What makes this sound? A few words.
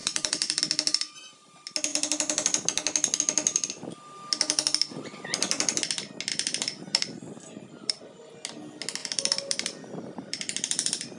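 mallet and chisel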